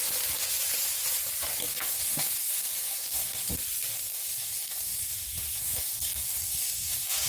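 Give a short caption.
Meat sizzling over glowing wood embers.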